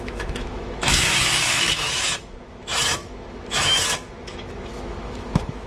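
Milwaukee cordless 3/8-inch right-angle impact wrench running in three bursts, one long and two short, to break loose a brake caliper bolt held with Loctite. A single click follows near the end.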